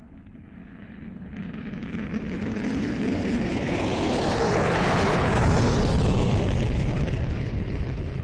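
An F/A-18 Hornet's two General Electric F404 jet engines at full power with afterburner on the takeoff roll. The roar builds steadily, peaks as the jet passes about halfway through with the whine dropping in pitch as it goes by, then fades as it runs away down the runway.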